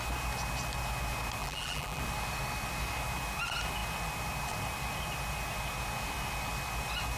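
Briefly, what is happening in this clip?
A few short bird calls.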